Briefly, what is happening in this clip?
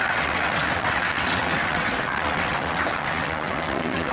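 Hitachi ZX 870-3 high-reach demolition excavator's diesel engine running steadily under load.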